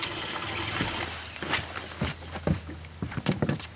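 A hooked bass splashing at the water's surface beside the boat in a quick run of sharp, separate splashes, after about a second of steady running water.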